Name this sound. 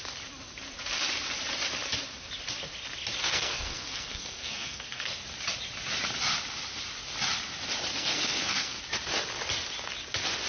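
insects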